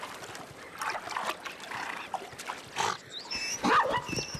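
Zebras making short, rough grunting noises, with a few brief high squeaky calls near the end.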